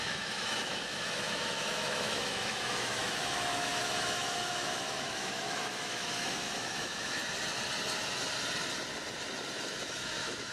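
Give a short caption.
John Deere 7230R tractor's six-cylinder diesel engine running steadily under load while pulling a seed drill.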